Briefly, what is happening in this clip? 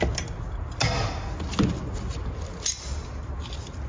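Steel locking pliers clinking and clicking as they are handled and clamped onto a car mirror's metal screw: a few sharp metallic clicks.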